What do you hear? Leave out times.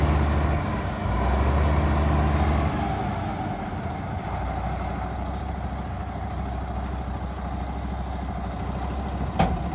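Diesel engine of a 2000 Mack RD6905 dump truck running while its dump bed is raised and lowered.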